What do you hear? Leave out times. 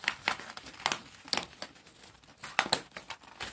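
Thin printed card being handled and die-cut pieces pressed out of their sheets: irregular small snaps and crackles of card, with rustling and tearing.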